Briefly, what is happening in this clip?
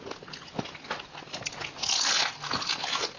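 Crisp fried fuchka (pani puri) shells topped with sev crunching as they are bitten into and chewed, several mouths at once.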